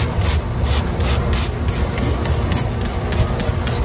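Handheld trigger sprayer misting liquid wheel cleaner onto an alloy wheel in quick repeated squirts, about three a second, each a short hiss, over a steady low rumble.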